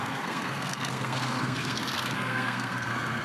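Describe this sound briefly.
Water running from an outdoor tap, first splashing into a plastic basin while hands handle meat in a copper pot.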